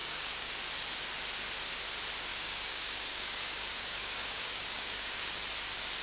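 Steady hiss with a faint low hum: the blank noise floor of an analogue recording, with no other sound on it.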